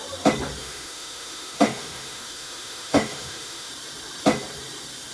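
A sharp click or knock repeating evenly, five times about every second and a third, over a faint steady hiss.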